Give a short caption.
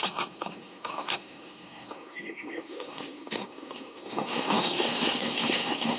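Insects droning in the forest, a steady high-pitched tone.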